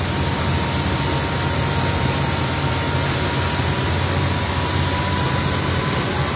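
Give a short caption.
Purse seiner's engine running with a steady low drone and a steady whine on top, unchanged throughout.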